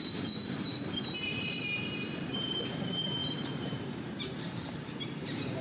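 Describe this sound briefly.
Outdoor ambience: a steady low rumble.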